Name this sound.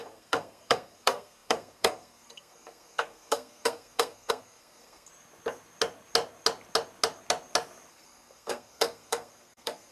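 mallet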